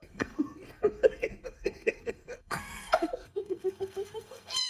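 Laugh-like voice in quick repeated bursts, a few per second, with a noisy gasp or cough about two and a half seconds in and a brief shrill call just before the end.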